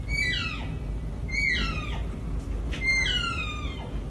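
Elk calling: three high, squealing mews, each falling in pitch over about half a second, spaced about a second and a half apart.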